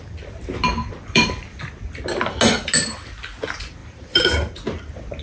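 Metal spoons and chopsticks clinking against ceramic bowls while eating: about six separate short clinks, each with a brief ring, the two sharpest close together about two and a half seconds in.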